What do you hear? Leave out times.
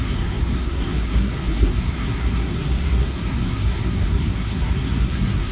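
Steady low rumble inside the cabin of a Boeing 757-200 taxiing, its engines at low power and its wheels rolling over the taxiway, with a faint steady hum and a few light bumps late on.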